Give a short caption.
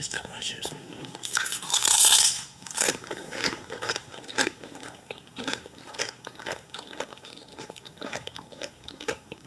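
Close-miked crunching and chewing of potato chips and a grilled cheese sub, an irregular stream of crisp crackles.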